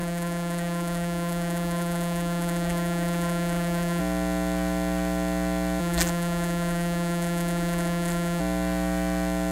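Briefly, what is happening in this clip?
Steady electrical mains hum with a buzz of many overtones, unchanging throughout, with a few faint clicks.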